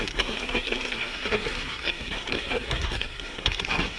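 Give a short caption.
Mountain bike riding over a rough gravel track.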